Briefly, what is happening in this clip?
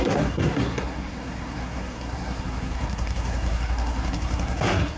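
Wood-Mizer LT35 portable band sawmill running steadily.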